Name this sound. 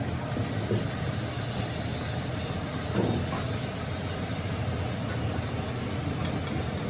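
diesel engine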